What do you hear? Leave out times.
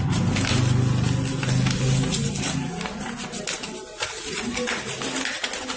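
Sheet of paper rustling and crinkling as hands fold and crease it into an origami flapping bird, with many small crackles and taps against the tabletop.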